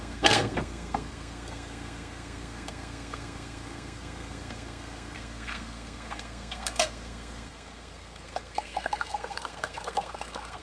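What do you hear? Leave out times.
Metal and wooden clanks and knocks as a slide-out camp kitchen is set up: the stainless gas stove's pot supports and the folding wooden boards are set in place.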